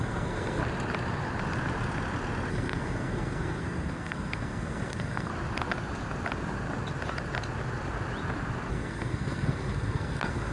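Road traffic at a junction: a steady rumble of cars and motorbikes passing, with scattered light clicks and one sharp click near the end.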